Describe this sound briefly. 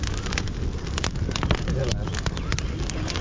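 Fire crackling, with many irregular sharp cracks and pops over a steady low rumble, as a pork head is singed in the flames to finish cleaning it.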